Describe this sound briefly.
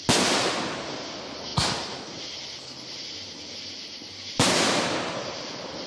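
Aerial fireworks display.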